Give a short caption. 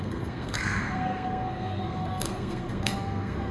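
Trading cards being handled and flipped, with scattered light clicks over a steady low background hum.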